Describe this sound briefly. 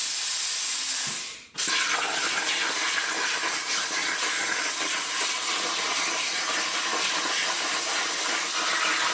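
Hypertherm plasma cutter on a CNC table cutting steel plate.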